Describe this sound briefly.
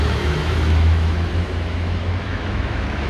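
Steady low rumble of motor-vehicle engines, with an engine hum that shifts in pitch now and then.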